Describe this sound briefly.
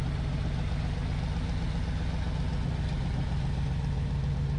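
Fuel-injected Chevrolet LT1 5.7-litre V8 running through headers and side-exit exhaust.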